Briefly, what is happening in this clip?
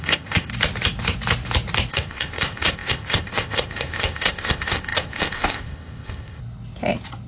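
A deck of oracle cards being shuffled by hand.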